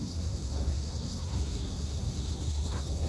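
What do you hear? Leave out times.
Steady high-pitched buzzing hiss of insects in the undergrowth, over a low, uneven rumble on the microphone.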